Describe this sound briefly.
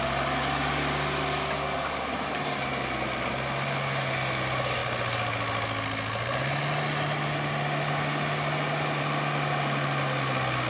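Kobelco mini excavator's diesel engine running steadily as it loads sand.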